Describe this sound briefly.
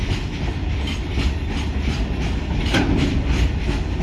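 Indian goods train's open-top freight wagons rolling past at close range: a steady, loud low rumble with repeated clickety-clack knocks of wheels over rail joints.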